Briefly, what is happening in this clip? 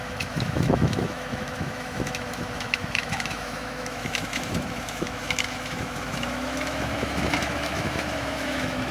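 Deutz-Fahr Agrotron K 110 tractor engine running steadily while its front loader shoves a pile of brush, the branches cracking and snapping throughout.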